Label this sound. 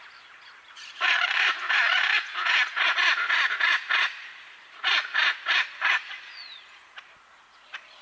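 macaw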